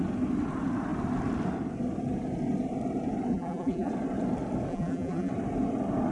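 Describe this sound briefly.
Large ro-ro car ferry's engines running.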